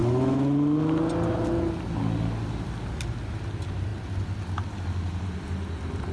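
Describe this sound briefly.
Sports car engines.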